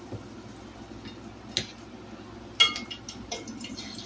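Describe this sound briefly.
A few light clicks of a utensil against a pot as ripe plantain slices are moved in hot oil.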